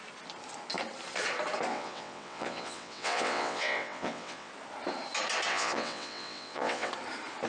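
Footsteps on a rough walking track, heard as irregular clusters of knocks and scuffs.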